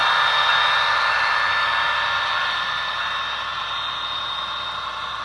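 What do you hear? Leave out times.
HO-scale model diesel locomotives passing with a train of covered hoppers.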